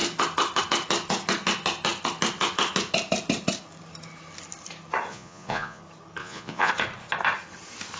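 Spice shaker tin shaken quickly over a tub of boiled potatoes, rattling at about eight shakes a second and stopping about three seconds in. A few single knocks follow as the tin is set down on the wooden board.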